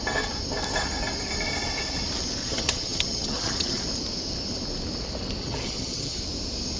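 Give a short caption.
Steady high drone of insects.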